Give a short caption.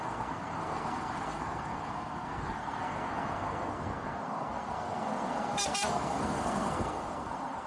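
Steady road noise of cars and lorries passing at speed on a dual carriageway below, mostly tyre roar with a low engine drone.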